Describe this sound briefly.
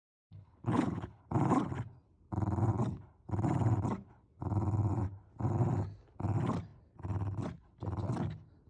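Shiba Inu growling in play while tugging a chenille toy.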